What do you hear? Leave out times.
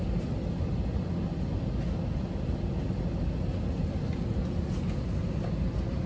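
Steady low rumble inside an airliner cabin, with a few faint clicks.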